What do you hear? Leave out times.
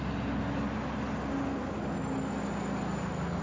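Heavy diesel trucks working up a steep grade. A cab-over logging truck with a Cummins diesel pulls away uphill with its engine pitch changing in steps.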